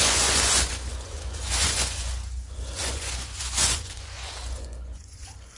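Footsteps rustling through the forest floor, about one step a second, tapering off and stopping near the end.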